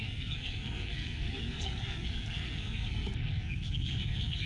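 Many caged red-whiskered bulbuls singing at once, a dense, unbroken chorus of overlapping chirps and warbles.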